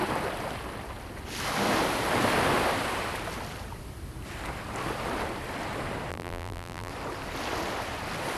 下埔下, Jinning Township - Sound of the waves
Sound of the waves
Zoom H2n MS+XY
金門縣 (Kinmen), 福建省, Mainland - Taiwan Border